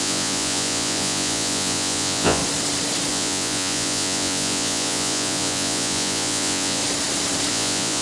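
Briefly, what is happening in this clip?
Steady hiss of rain falling.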